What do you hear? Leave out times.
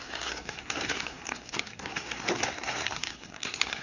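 Sheets of newspaper being crumpled and twisted by hand: a continuous crackling rustle full of sharp crinkles.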